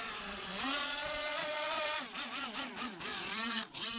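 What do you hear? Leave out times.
Tuned Zenoah G290 two-stroke petrol engine of an RC offshore monohull racing boat running at speed. It repeatedly revs up and eases off, its pitch sweeping up and down as the boat runs and turns, with brief drops in the sound as the throttle is let off.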